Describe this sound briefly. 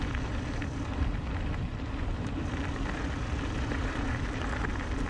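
Mountain bike riding on a dirt and gravel trail: a steady low rumble of tyres rolling over the ground, mixed with wind rushing over the camera microphone.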